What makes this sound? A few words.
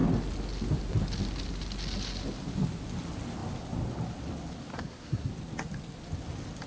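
wind and rain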